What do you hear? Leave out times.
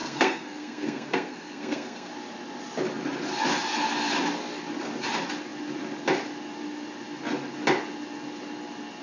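Electric juicer's motor running with a steady hum while leafy greens are juiced.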